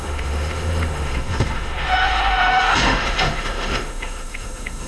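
Car engine rumbling, then tyres squealing under hard braking, and a single sharp bang of a collision about three seconds in, as the dashcam car runs into the back of a small box van.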